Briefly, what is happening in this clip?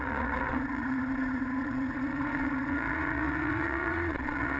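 Racing sidecar outfit's engine under race load, heard from onboard.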